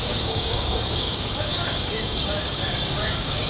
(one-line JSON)
{"title": "Disc Golf Course, Mississinewa Lake State Recreation Area, Peru, IN, USA - Campground sounds, Mississinewa Lake", "date": "2020-07-18 20:40:00", "description": "Sounds heard at the disc golf course, Mississinewa Lake State Recreation Area, Peru, IN 46970, USA. Part of an Indiana Arts in the Parks Soundscape workshop sponsored by the Indiana Arts Commission and the Indiana Department of Natural Resources. #WLD 2020", "latitude": "40.69", "longitude": "-85.95", "altitude": "236", "timezone": "America/Indiana/Indianapolis"}